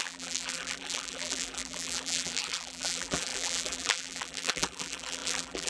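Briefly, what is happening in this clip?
An inflated 260 latex modelling balloon being twisted and folded into loop twists by hand: the latex rubs and crackles in a dense run of short clicks.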